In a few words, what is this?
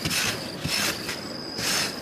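digging blade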